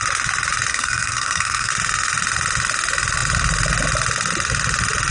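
Small vibrating motor on a homemade cardboard drawing robot running, with a steady buzzing rattle that pulses fast and evenly as the robot shakes itself along on its marker-pen legs.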